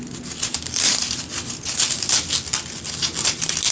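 Styrofoam being torn and crumbled into small pieces by hand: a run of uneven crackling and tearing sounds.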